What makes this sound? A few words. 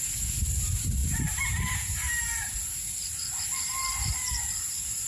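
rooster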